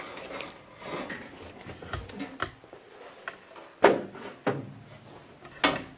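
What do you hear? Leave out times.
A metal-cased DVD player being handled and set down on a tile saw's sliding table: a series of light knocks and scrapes of the casing.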